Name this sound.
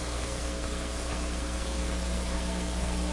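mains hum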